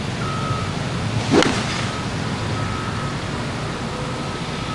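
A golf driver striking a ball off the tee: one sharp crack about one and a half seconds in, with a brief swish of the swing just before it.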